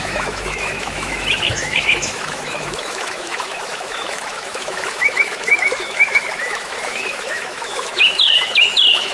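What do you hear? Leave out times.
Milkfish soup bubbling at the boil in a metal pot, a steady watery hiss. Several runs of short, high chirps sit over it.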